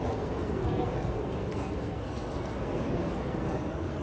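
Street ambience of a market walkway: a steady low rumble with indistinct voices in the background.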